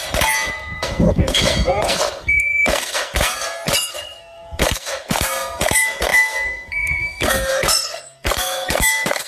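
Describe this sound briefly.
Pistol-caliber carbine shots fired in rapid strings at steel targets, each hit answered by the plate ringing.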